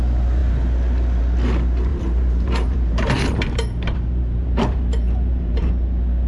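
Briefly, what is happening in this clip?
Steady low hum of an idling diesel engine, with sharp metallic clinks and rattles from a lock and the trailer's door latch hardware being handled.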